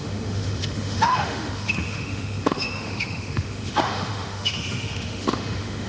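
Tennis rally: the ball struck by the rackets four times, about every second and a half, with short squeaks of tennis shoes on the court between strokes.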